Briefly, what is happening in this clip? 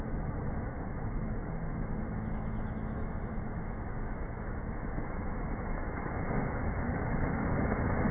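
Sea surf.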